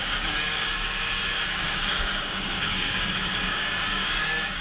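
KTM 85 SX single-cylinder two-stroke engine running at high revs under a riding load, a high-pitched whine holding fairly steady.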